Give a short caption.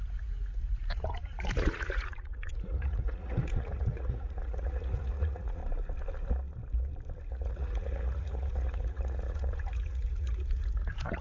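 Sea water splashing and sloshing around swimmers close to the microphone, over a constant low rumble of water and wind on the mic, with people's voices throughout.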